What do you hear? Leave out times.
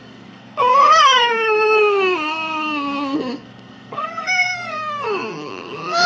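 A fox calling in a run of high, whining cries that slide and waver in pitch.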